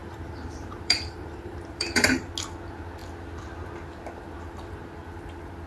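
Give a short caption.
Dishes clinking as food is eaten by hand from a plate and a small glass bowl.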